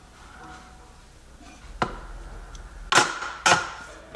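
Sharp metallic clicks and knocks from hand tools, a ratchet with a long extension and 27 mm socket, as they are fitted onto the oil filter housing cap to loosen it. There are four separate clicks: one about two seconds in and three close together near the end.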